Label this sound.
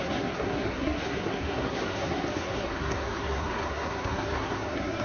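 heavy vehicle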